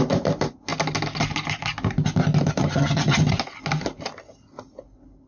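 Fingertips and nails tapping rapidly on the packaging of a boxed toy carry case, a quick run of hollow clicks about ten a second. It pauses briefly after a second and a half, runs again, and thins out to a few taps near the end.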